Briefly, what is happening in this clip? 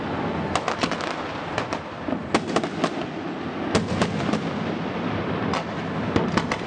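Fireworks display: aerial shells bursting in a dense, continuous run of sharp bangs and crackling.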